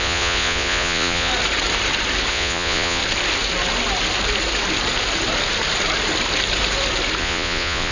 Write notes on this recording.
Recorded on a rainy summer evening. The evening bells and a bigger sculture fountain on the square. Vianden, Abendglocken und Brunnen, Aufgenommen an einem regnerischen Sommerabend. Die Abendglocken und ein großer Skulpturenbrunnen auf dem Marktplatz. Vianden, carillon du soir et fontaine, Enregistré par un soir d’été pluvieux. Le carillon du soir et une grande fontaine sculptée sur la place. Project - Klangraum Our - topographic field recordings, sound objects and social ambiences